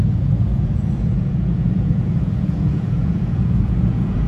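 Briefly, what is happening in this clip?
A steady low rumble, with faint rubbing of a cloth being wiped over the motorcycle's metal parts.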